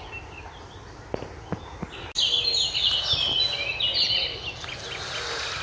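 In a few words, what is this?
songbird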